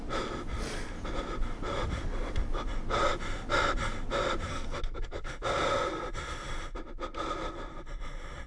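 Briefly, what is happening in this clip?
A person panting.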